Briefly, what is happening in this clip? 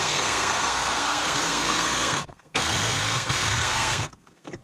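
Electric jigsaw cutting a wooden board in several bursts, stopping and starting a few times.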